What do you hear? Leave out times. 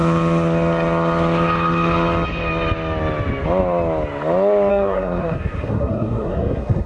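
Opel Astra GSi rally car driven hard, its engine revving up and dropping back through gear changes.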